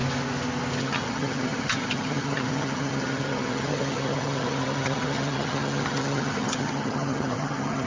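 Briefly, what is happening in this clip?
Mobile crane's diesel engine running steadily at an even pitch, heard from inside the operator's cab.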